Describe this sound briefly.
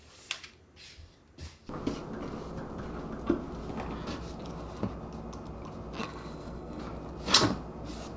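Handling sounds: small plastic hooks clicking and knocking on a wooden tabletop and cloth rustling as an apron is hung on a chair.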